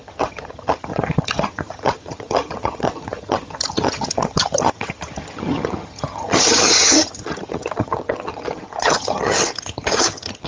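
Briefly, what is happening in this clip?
Close-miked eating of Jjapaghetti black-bean instant noodles with fried eggs.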